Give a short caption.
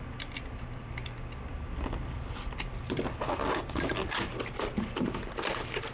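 Plastic wrapping being torn and crinkled as a sealed box of trading cards is opened.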